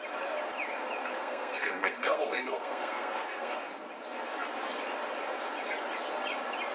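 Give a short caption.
Golf tournament gallery at a tee. A steady outdoor crowd hum runs underneath.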